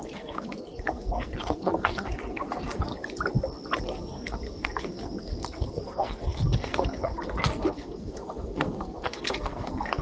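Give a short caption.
Paddle strokes in calm water, with irregular splashes, drips and gurgles as the blade dips and lifts and water runs off it.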